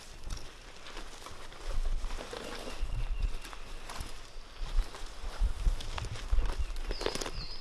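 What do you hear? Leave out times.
Footsteps of two people walking through forest undergrowth and leaf litter, with brush rustling against clothing and gear. Two heavy low thumps come later on.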